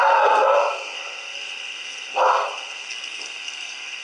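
A dog barking: two barks in quick succession at the start, then a single bark about two and a half seconds in.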